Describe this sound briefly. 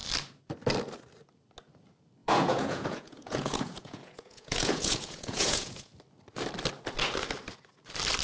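Cardboard and wrapping of Chronicles baseball card boxes being torn open and crinkled by hand.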